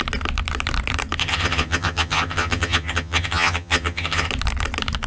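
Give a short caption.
Mechanical keyboard with stock (unlubricated) Akko V3 Cream Yellow linear switches being typed on fast: a dense stream of key clacks, broken by a few short pauses.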